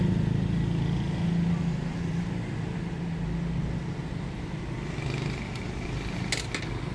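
Steady low engine rumble amid street traffic noise, with two sharp clicks close together about two-thirds of the way through.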